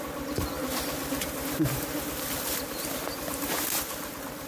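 Honeybees buzzing around their exposed underground comb nest, a steady low hum with a few sharp clicks.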